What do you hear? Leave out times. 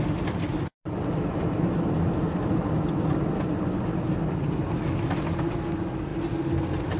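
Car engine and tyre noise heard from inside a moving car.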